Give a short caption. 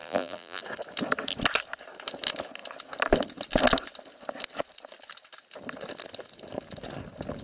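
Water sound picked up by a camera held underwater: a muffled wash of moving water full of clicks and knocks.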